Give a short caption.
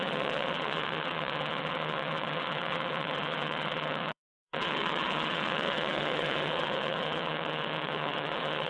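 Automatic pocket tissue machine running steadily, a loud, even mechanical noise with a constant hum.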